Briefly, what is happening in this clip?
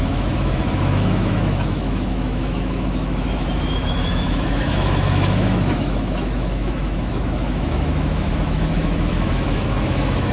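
1997 Peterbilt 379's diesel engine heard from inside the cab while the driver shifts through a 15-speed manual transmission.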